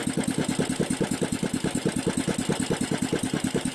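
Stroked-up small single-cylinder OHV petrol engine running at a steady idle, an even firing beat of about nine pulses a second.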